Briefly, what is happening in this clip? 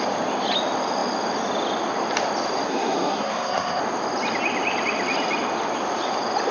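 Insects shrilling steadily at high pitch over a steady background hiss.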